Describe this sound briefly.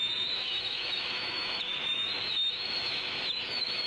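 Wild songbirds singing in the surrounding trees.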